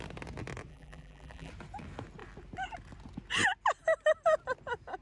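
A person laughing in a quick run of short, evenly spaced bursts, starting a little past halfway after a quieter stretch of faint handling noise.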